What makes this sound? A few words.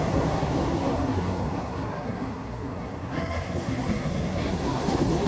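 ocean waves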